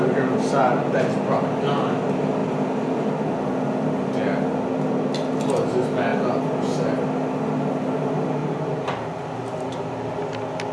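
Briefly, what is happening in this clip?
Shrimp sizzling on a hot salt block in a Traeger pellet grill, over the grill's steady motor hum, with scattered clicks and pops.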